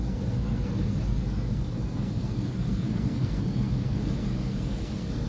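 A car's engine and tyres heard from inside the cabin while driving along a wet road, as a steady low noise with no change.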